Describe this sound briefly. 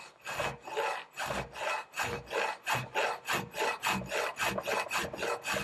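Half-round metal file rasping back and forth across the edge of a metal washer clamped in a bench vise, cutting a keyway slot.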